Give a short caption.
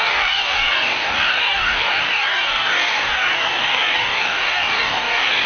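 Electric grinder with a sandpaper disc spinning up and sanding the fiberglass of a surfboard to rough up a buckled area. Its steady whine wavers up and down as the disc works the surface.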